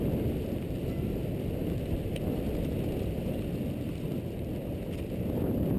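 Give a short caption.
Loud, steady wind rush buffeting a body-worn action camera's microphone as a skier runs downhill at speed.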